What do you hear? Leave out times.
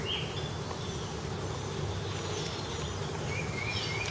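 Honeybees buzzing around a Warre hive, a steady low hum.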